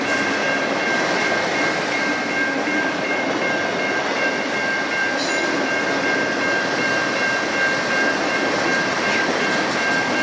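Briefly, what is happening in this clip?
Freight train of autorack cars rolling steadily past, a continuous rumble of wheels on rail with a steady high-pitched tone held over it.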